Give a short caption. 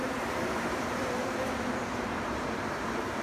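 Montreal metro train, rubber-tyred, arriving into the station: a steady running noise with several humming tones that grows slowly louder as the cars draw alongside.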